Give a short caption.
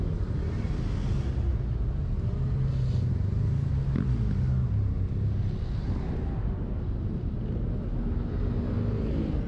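Busy city street traffic heard from a bicycle riding among it: a steady low rumble of car and motorcycle engines.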